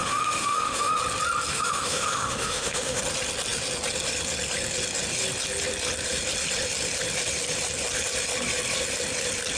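Lead hollow-point airgun pellets swirled in a glass jar of soapy water: a steady rattle of many small ticks as the pellets tumble against the glass and each other.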